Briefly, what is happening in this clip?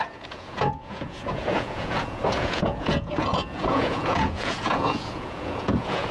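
Irregular knocks, clanks and scrapes of a steel exhaust backbox silencer being twisted and pushed up over the rear axle of a Vauxhall Corsa D, the metal bumping against the car's underbody.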